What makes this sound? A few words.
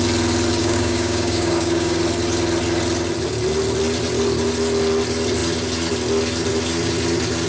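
motorcycle engine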